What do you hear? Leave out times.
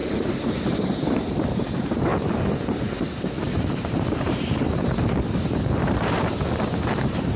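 Steam train running, heard from a carriage window: a steady rumble and close clatter of wheels on the track under a continuous steam hiss that swells now and then.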